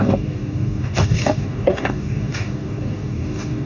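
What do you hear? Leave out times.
Honey bees buzzing in a steady hum, with several short knocks and rustles from the bees being handled into a wooden hive box.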